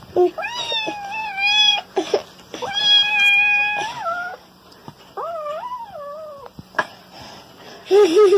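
A small kitten meowing several times, each meow a long, high-pitched call of about a second, wavering at its end. Near the end there is a brief lower-pitched whimper from a baby.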